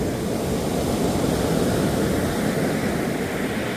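Sea surf washing up a sandy beach and draining back, a steady rushing wash that swells to its loudest about halfway through and eases a little near the end.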